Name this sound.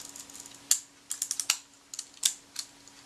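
camera shutter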